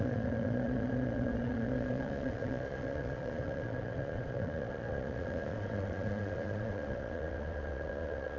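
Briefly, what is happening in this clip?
A steady droning hum with a constant thin high whine.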